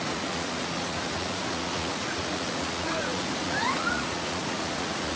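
Steady rush of a river flowing over rocks in small rapids and a low cascade, with a few faint, short rising calls about three to four seconds in.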